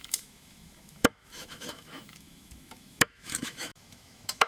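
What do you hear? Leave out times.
Cleaver chopping a snake into pieces on a wooden chopping block.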